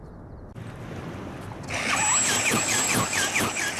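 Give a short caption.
Electric flapping drive of a large robotic dragon ornithopter.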